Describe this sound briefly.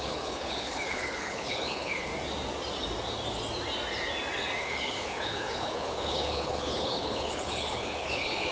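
Many small birds chirping and singing in a dense chorus, short calls overlapping over a steady background hiss.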